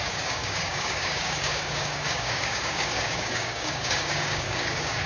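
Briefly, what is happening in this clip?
Steady low mechanical hum over a constant hiss, with a few faint clicks.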